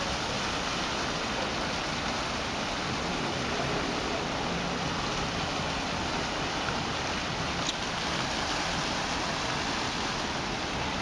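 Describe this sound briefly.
Fountain with many small upright jets splashing steadily into a pool, a constant rushing patter of falling water. A few faint short chirps come through now and then.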